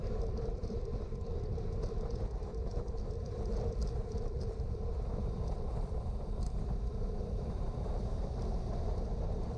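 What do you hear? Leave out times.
Steady wind and road rush on a bicycle-mounted GoPro microphone while riding, with a few sharp ticks scattered through it.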